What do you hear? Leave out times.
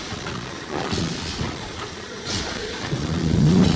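Glass bottles clinking and rattling against each other and the guide rails as they ride a rotating stainless-steel bottle turntable, over a low machine rumble. Scattered sharp clinks throughout.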